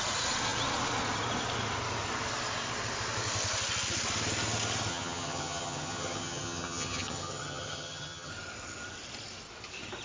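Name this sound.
motor vehicle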